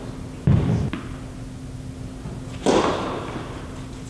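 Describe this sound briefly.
Tennis serves hit one after another on an indoor court.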